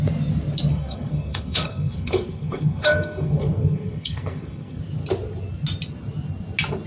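Metal spatula and wire-mesh strainer clinking and tapping against each other and the wok as fried garlic is lifted out and drained of oil: irregular light clicks, a few with a brief metallic ring, over a low steady hum.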